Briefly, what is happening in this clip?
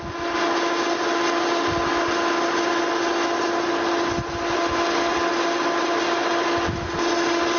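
Metal lathe running with a steady hum while a 3/8-inch twist drill, fed from the tailstock, drills through a flame-cut steel plate spinning in the chuck.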